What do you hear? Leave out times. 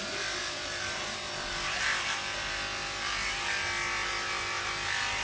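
A small electric motor hums steadily.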